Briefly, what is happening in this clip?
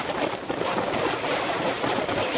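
Wind buffeting a helmet-mounted camera's microphone, mixed with the rumble and rattle of a mountain bike ridden fast downhill over dirt.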